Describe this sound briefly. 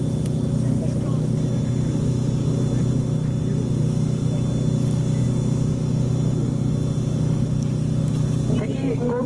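An engine running at a constant speed with a steady low drone.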